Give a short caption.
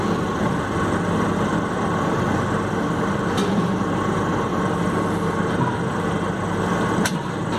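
Milk can washing machine running steadily, its motor driving a rotary brush scrubbing the inside of steel milk cans, with a few sharp metal knocks as the cans are handled.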